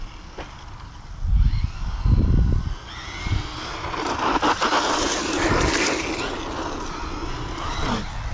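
Hosim X-07 1/10-scale electric RC monster truck driving, its motor whine rising and falling in pitch as it speeds up and slows, with tyres scraping over pavement and gravel, loudest about halfway through.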